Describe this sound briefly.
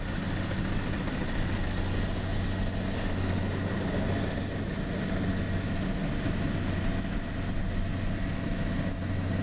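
Kubota DC-70Plus combine harvester's diesel engine running steadily at working speed as the machine cuts and threshes rice. It is a continuous low hum with a broad mechanical rush over it.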